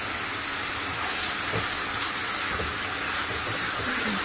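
Minced beef and onions frying in oil in a pan, a steady sizzle, with a spoon stirring in freshly added ginger-garlic paste.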